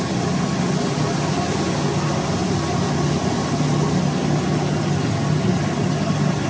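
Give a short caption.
Carpet-washing machinery running steadily: a low hum under an even hiss, with no change in level.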